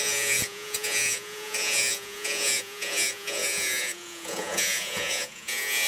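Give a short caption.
Electric angle grinder running, its abrasive disc grinding a leaf-spring steel blade.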